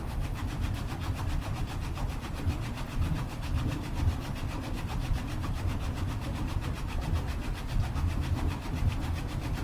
This is the sound of the waterwheel that used to power the mill. I am not sure if the National Woollen Museum was always a working wool factory, but many factories in the UK which would have historically produced wool would have taken some power from the rivers, and so this sound is an industrial sound, inexorably connected with historic textile production.